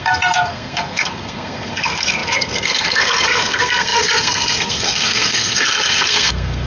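A few short metallic clinks from a metal cooking pot, then water poured in a thin stream into the pot for about four and a half seconds. The pouring cuts off suddenly.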